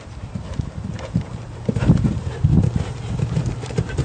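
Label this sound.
horse hooves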